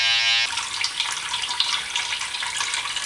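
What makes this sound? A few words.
hair trimmer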